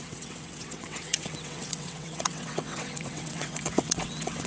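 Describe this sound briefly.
Horse cantering on a dirt arena: uneven hoofbeats, growing louder as it comes closer, over a steady low hum.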